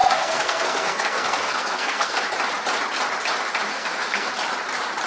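Audience applauding: many people clapping together, slowly fading. A brief shout rises above the clapping right at the start.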